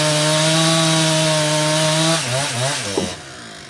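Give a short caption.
Stock Husqvarna 365 two-stroke chainsaw revved up and down several times.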